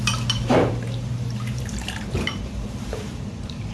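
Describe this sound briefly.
Metal ladle clinking against ceramic bowls, with ramen broth pouring and dripping as it is ladled from a large bowl into a small one.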